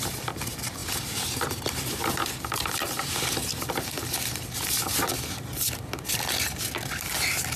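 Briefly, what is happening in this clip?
Trading cards and their packaging being handled and shuffled around on a tabletop: scattered light clicks and rustles.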